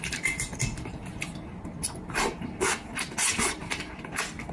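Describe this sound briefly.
Close-miked eating of soft, fatty soy-braised meat: wet chewing, lip smacking and sucking, heard as many irregular small clicks and squelches.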